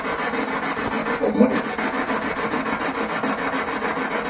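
P-SB7 spirit box sweeping through radio stations: a steady, rapidly chopped rasp of radio static.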